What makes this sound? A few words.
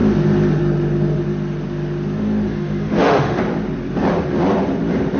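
motorcycle engine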